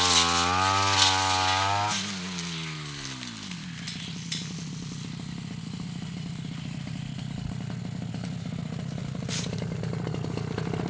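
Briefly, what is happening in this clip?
Yasuka petrol brush cutter running at high revs, its note wavering as it cuts.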